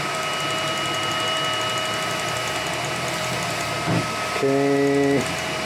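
Background 3D printers running with a steady hum and a faint high whine. About four seconds in, a stepper motor whines at one steady pitch for under a second as a linear-rail printer axis, just greased with DeoxIT L260D lithium grease, jogs a short set distance.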